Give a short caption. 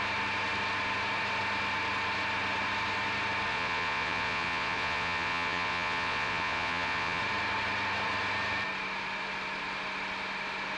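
Metal lathe running steadily with a steel shaft spinning between centres, its motor and gearing giving a constant whine.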